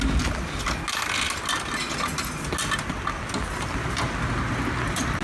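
A thump right at the start, then scattered light clicks and clinks as spice bottles are handled and taken out of a vending machine's dispensing flap.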